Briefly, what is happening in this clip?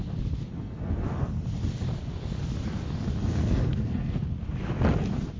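Wind buffeting the microphone.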